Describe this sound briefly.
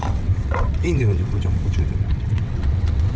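Small dog licking and chewing corn kernels from a person's hand.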